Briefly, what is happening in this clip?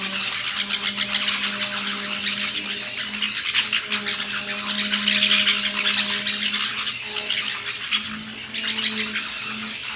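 A flock of small green parakeets squawking and chattering while they feed, the din swelling and easing in waves. A steady low hum runs underneath.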